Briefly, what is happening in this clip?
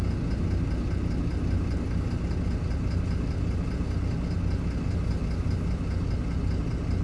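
Diesel engine of a MAN Lion's City LE (A78) bus running steadily, heard from inside the passenger cabin as an even low drone with no gear changes or changes in speed.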